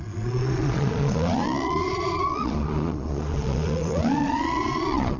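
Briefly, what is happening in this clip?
An Armattan Rooster FPV quadcopter's brushless motors whine loudly. The pitch sweeps sharply up with each throttle punch and falls away as the throttle is chopped, again and again.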